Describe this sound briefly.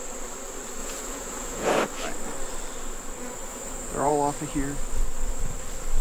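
Honeybees buzzing around an open hive as frames are worked, over a steady high-pitched insect trill.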